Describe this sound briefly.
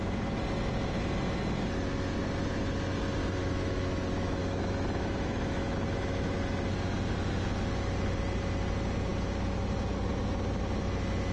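Light helicopter's engine and rotor running steadily, heard from inside the cockpit, with a constant low hum.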